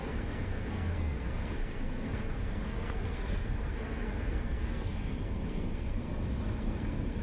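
Steady low road and engine rumble inside the cabin of a moving Toyota car.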